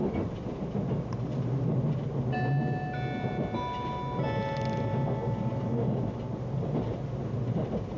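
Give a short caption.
Steady low rumble of an Odoriko limited express train running along the track, heard from inside the passenger car, with wheel and rail clatter throughout.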